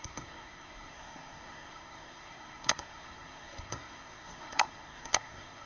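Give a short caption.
Three sharp clicks from a computer mouse and keyboard over a faint steady hum.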